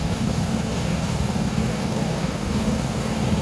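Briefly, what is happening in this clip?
Steady low rumble of an idling vehicle engine, unchanging throughout.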